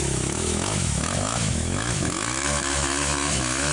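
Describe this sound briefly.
KEWS CB250F dirt bike's single-cylinder 250 cc engine revving hard under load as the bike climbs a muddy bank, its pitch rising and falling with the throttle.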